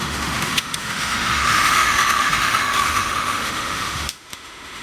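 Battery-powered Plarail toy steam locomotive's small electric motor and plastic gearbox whirring steadily with its wheels spinning freely off the track, with a sharp click just under a second in; the whir cuts off abruptly about four seconds in.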